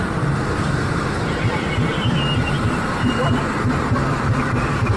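Deep drumbeats thumping in an uneven beat, about two to three a second, growing stronger about three seconds in, over a steady hum of street and vehicle noise.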